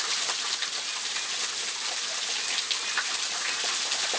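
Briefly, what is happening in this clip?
Small waterfall running down a mossy rock face, its streams and drops splashing steadily onto rocks and a shallow pool below.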